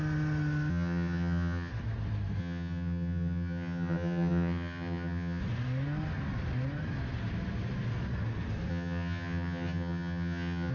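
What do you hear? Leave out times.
1975 Arctic Cat Panther 440 snowmobile's two-stroke engine under way, revving up and easing off again and again as the throttle is worked, with stretches held at a steady pitch.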